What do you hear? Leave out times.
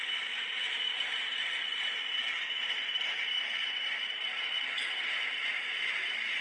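An 80 mm face mill cutter on a milling-cum-drilling machine face-milling a metal plate: a steady, unbroken cutting noise with a constant high-pitched tone running through it.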